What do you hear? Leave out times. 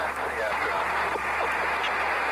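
A burst of two-way radio transmission: a voice heard through heavy static over a narrow, tinny radio channel, too garbled to follow. It switches on sharply and cuts off abruptly when the transmission ends.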